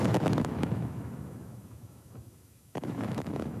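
Field guns firing: two shots about three seconds apart, each a loud boom that dies away over a couple of seconds.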